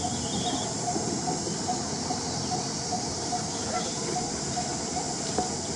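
Steady high-pitched insect chorus droning in tropical woodland, with a faint regular ticking call about twice a second.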